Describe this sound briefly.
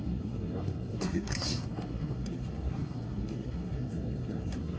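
Steady low rumble of an Airbus A319's cabin on the ground before departure.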